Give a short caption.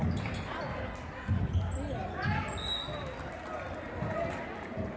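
Basketball being dribbled and bounced on a gym court during a game, with many people talking, all echoing in a large hall.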